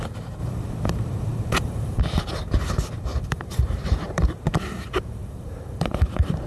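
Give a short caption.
Footsteps scraping and crunching on a loose, rocky dirt trail, with sharp knocks and clicks at uneven intervals.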